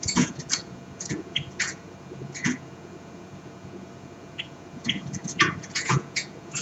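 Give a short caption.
Irregular sharp clicks and taps, coming in quick clusters with short pauses, over a faint steady hum.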